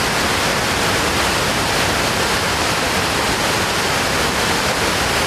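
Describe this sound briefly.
Floodwater pouring through the open tainter gates of the Lake Conroe Dam spillway into churning whitewater below: a loud, steady rushing.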